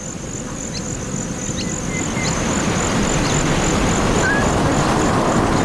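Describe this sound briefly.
A high, rapidly pulsing insect trill fading out, while the rush of ocean surf fades up and grows steadily louder.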